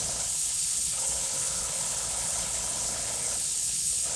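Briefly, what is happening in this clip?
Gravity-feed airbrush spraying paint close to the paper, making heavy dots.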